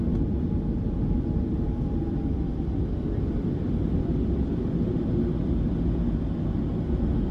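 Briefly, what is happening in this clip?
Cabin noise of a Boeing 737-700 heard from a window seat.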